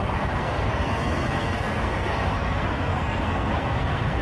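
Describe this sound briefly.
Double-stack intermodal freight train rolling along the main line, with a steady rumble of wheels on rail that slowly fades as the train moves away.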